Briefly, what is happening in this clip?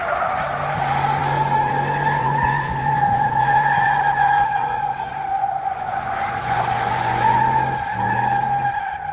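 A car's tyres squealing without a break as it spins donuts, the squeal wavering in pitch, over the engine held at high revs that drop and climb again a few times.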